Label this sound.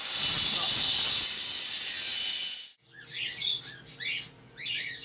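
power tool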